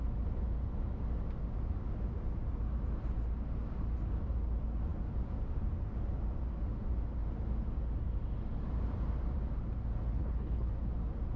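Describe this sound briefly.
DAF XF 480 truck cruising on the motorway: a steady low drone of its PACCAR MX-13 straight-six diesel engine together with tyre and road noise.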